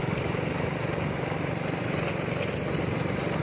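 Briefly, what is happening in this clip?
Motorcycle engine running steadily while riding.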